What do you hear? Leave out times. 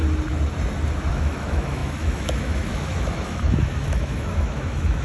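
Steady low outdoor rumble.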